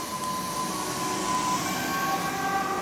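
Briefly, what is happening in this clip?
A PESA Elf (36WEa) electric multiple unit pulling away and gathering speed, its traction motors giving a whine that slowly rises in pitch.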